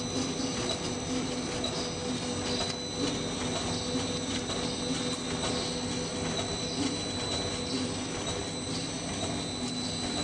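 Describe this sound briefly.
A two-side-seal plastic bag making machine running: a steady mechanical hum with a steady high whine over it.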